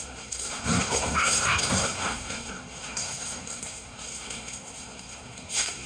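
Two dogs play-fighting, with a burst of dog vocalising about half a second in that lasts over a second, amid scattered scuffling, and a brief sharp sound near the end.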